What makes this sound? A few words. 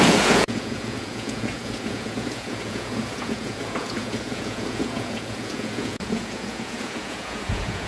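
rain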